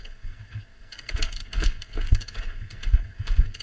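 Irregular clatter of clicks and knocks, densest from about a second in, as a stalled enduro dirt bike is handled and hauled up off the ground; its engine is not running.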